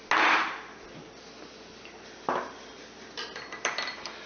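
Kitchenware handled on a countertop: one hard knock, a lighter knock about two seconds later, then several quick, high, ringing clinks of a spoon against the mixing bowl near the end as water is added to royal icing.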